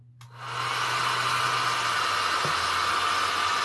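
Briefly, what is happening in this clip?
Two clicks and some handling taps.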